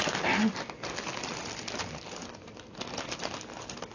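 A clear plastic bag full of pacifiers crinkling as it is handled, loudest in the first second and then a softer crackle with small clicks.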